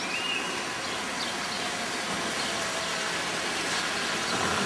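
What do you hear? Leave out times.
New-generation Dacia Sandero hatchback driving up and past, its engine and tyre noise growing steadily louder as it approaches.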